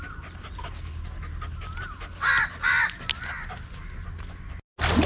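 Harsh bird calls, two loud ones about two and a half seconds in among softer wavering calls. The sound drops out briefly about four and a half seconds in, then gives way to rustling and splashy steps through wet grass.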